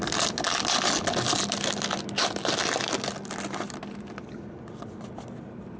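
Foil wrapper of a football trading-card pack being torn open and crinkled by hand, loud and crackly for about four seconds before it stops.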